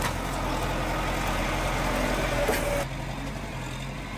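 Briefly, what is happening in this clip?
Kubota tractor's diesel engine running steadily under load as its front dozer blade pushes a tree stump and scrapes soil. The sound changes abruptly a few times.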